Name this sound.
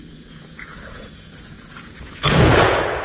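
shotgun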